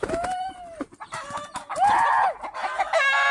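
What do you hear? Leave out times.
Chickens clucking and calling loudly.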